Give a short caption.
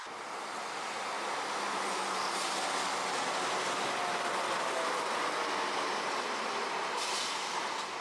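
Single-deck city bus driving toward and past.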